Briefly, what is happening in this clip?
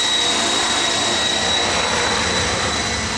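Falcon 3D RC helicopter's electric motor and rotor spooling up.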